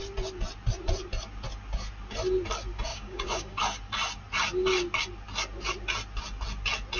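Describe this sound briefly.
Stencil brush dabbing paint through a stencil onto paper.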